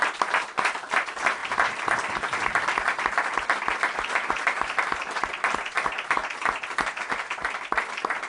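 Audience applauding, starting abruptly as a talk ends and carrying on steadily, easing slightly toward the end.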